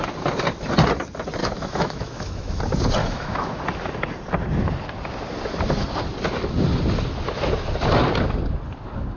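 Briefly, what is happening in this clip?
Plastic trash bags and packaging rustling and crinkling as discarded goods are rummaged through, with irregular knocks and clatter of items being handled.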